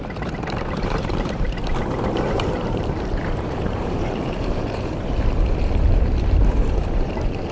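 Rushing outdoor noise with a deep rumble that swells and gusts, loudest about five and a half to six and a half seconds in.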